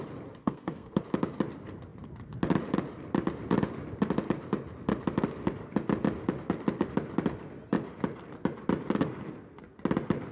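Fireworks display: aerial shells bursting in a rapid, continuous string of sharp bangs and crackles, several a second.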